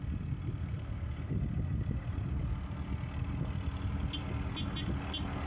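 Case backhoe loader's diesel engine running steadily, a continuous low rumble. From about four seconds in, a few short high-pitched chirps sound over it.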